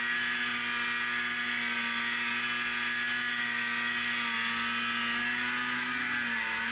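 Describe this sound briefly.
Polaris IQ Shift 550 snowmobile's two-stroke engine running at high, steady revs.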